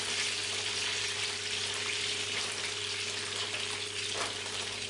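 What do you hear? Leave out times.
Hot oil sizzling steadily in a frying pan as raw potato strips are dropped in to fry as chips.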